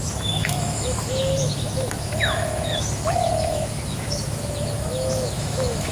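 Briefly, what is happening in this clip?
Outdoor ambience of birds calling.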